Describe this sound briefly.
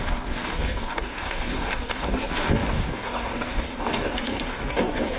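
Mountain bike riding over rough dirt and gravel: continuous tyre and wind noise with frequent short rattling clicks and knocks from the bike.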